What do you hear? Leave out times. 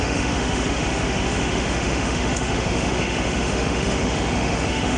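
Steady engine-room machinery noise: a constant low drone with an even rapid pulse underneath.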